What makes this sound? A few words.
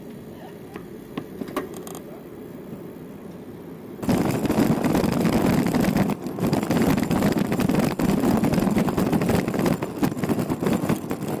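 bicycle ride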